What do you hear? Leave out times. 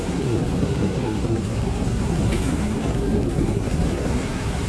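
Wind rumbling on the microphone over the steady wash of sea waves.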